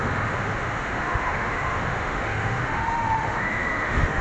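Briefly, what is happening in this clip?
Steady rushing water-park ambience, with faint distant voices rising and falling over it now and then.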